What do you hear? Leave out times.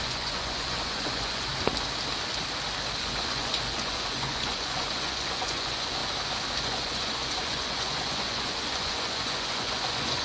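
Steady rain falling, an even hiss with now and then a single drop ticking closer by.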